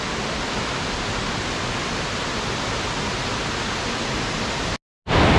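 Steady rush of a waterfall, an even noise with no tones in it. It cuts out for a moment about four and a half seconds in and comes back louder.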